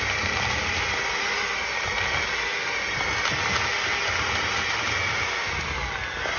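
Electric hand mixer running, its beaters churning thick red velvet cake batter in a plastic bowl: a steady, loud motor whine that sags briefly about six seconds in and picks up again.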